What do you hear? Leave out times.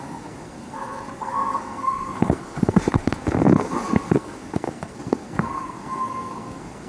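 A pack of Russian hounds baying in the distance while running a hare.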